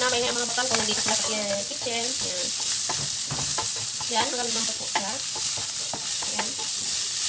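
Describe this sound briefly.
A pot of rabbit pieces with white wine and vegetables sizzling steadily on the stove, with indistinct talking in the background.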